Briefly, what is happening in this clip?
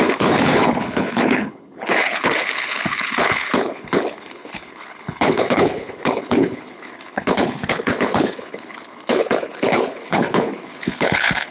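Aerial fireworks shells bursting in quick succession.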